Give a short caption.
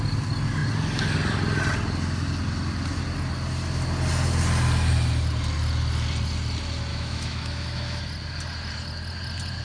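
Crickets chirring in a steady, pulsing high trill.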